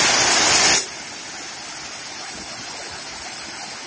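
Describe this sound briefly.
Waterfall cascading over rocks: a steady rush of falling water.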